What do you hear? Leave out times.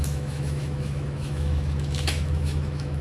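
Kitchen knife cutting through watermelon flesh and rind on a plastic tray: scattered crisp cuts and clicks.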